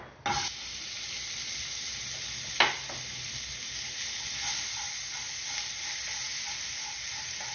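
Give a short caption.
Chopped onion sizzling in hot oil in a frying pan.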